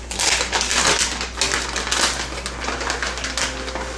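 Plastic packet of shredded cheddar cheese being opened and handled, an irregular run of crinkling crackles with a few louder snaps.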